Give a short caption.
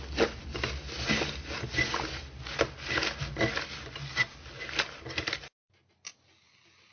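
Slime played with by hand.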